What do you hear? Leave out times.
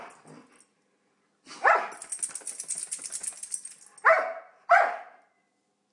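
Two dogs play-wrestling, barking in short pairs of barks.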